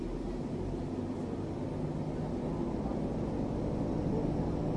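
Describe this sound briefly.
Diesel railcar pulling away from a station, heard from inside the car: the engine works under load and the running noise grows steadily louder as the train gathers speed.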